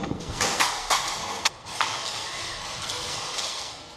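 A quick run of four or so sharp cracks and knocks in the first two seconds, then a steady rustling hiss.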